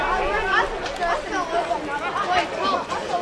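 Several people's voices calling out over one another, with no clear words: spectators and players reacting after a tackle.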